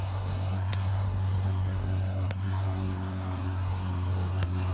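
Tank engine running at a steady pitch, a deep continuous hum. A few short sharp clicks or cracks sound over it, about a second in, midway and near the end.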